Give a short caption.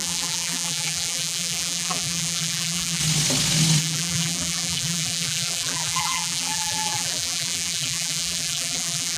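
Breaded chicken pieces deep-frying in hot oil in a pan, a steady sizzle.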